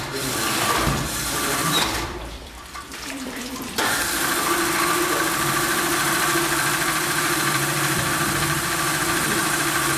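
Motor-driven polishing lathe running with a steady hum and water hiss as a cloisonné vase spins under running water and is ground down by hand with sandstone. The sound dips for a moment, then steps up suddenly about four seconds in.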